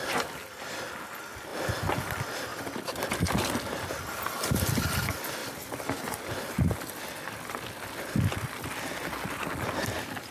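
Mountain bike ridden along a dirt singletrack: tyre noise, with irregular knocks and rattles from the bike over bumps in the trail.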